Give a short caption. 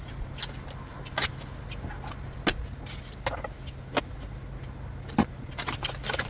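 Household items being pulled out of a kitchen under-sink cabinet: irregular knocks, clunks and short rustles as things are picked up, bumped and set down, over a steady low hum.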